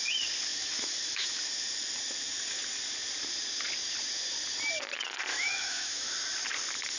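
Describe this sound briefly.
Outdoor yard ambience: a steady high hiss with a few short bird chirps, broken by several sharp taps and rustles.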